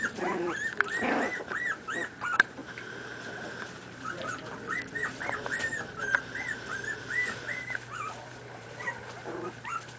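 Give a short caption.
Miniature pinscher puppies about four and a half weeks old yipping and squealing in many short, high-pitched calls as they wrestle in play.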